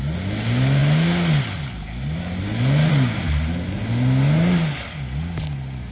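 Jeep Wrangler engine revving hard in four or five repeated surges, each rising and falling, with tires spinning and churning in deep mud as the stuck Jeep tries to claw out of a mud hole.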